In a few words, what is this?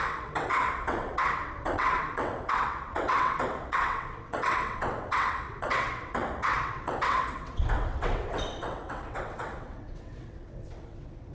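table tennis ball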